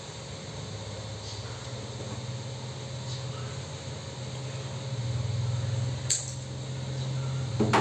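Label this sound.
rumble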